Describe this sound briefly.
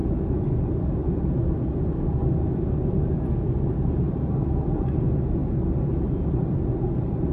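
Airliner cabin noise at cruise, heard inside the cabin: a steady, even low rumble and rush of engine and airflow noise.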